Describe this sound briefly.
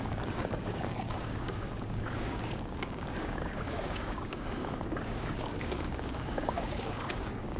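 Water splashing and trickling against a kayak's hull as it moves across calm water, over a steady wind rumble on the microphone, with small clicks here and there.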